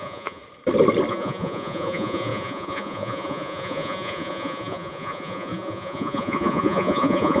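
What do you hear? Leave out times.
A scuba diver's regulator heard underwater.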